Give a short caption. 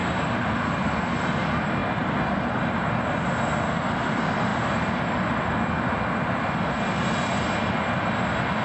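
Jet truck's jet engine running loud and steady: a rushing noise with a high whine on top.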